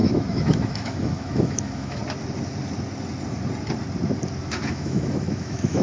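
Diesel engines of a JCB 3DX backhoe loader and a tipper lorry running, a steady low rumble with a few sharp clanks. It gets louder about six seconds in.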